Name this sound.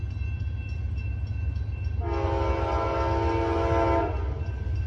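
train horn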